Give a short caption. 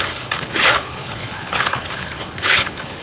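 Dry, dusty cement balls crushed and crumbled by hand.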